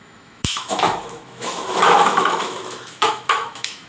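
A single sharp snap of a toy BB revolver firing, then a clatter of stacked paper cups tumbling down that swells and fades over about two seconds, followed by a few lighter knocks near the end.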